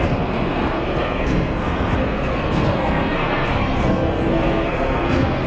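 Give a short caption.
Jet engines of a Boeing 727 airliner as it comes in to land: a loud, steady rushing noise throughout.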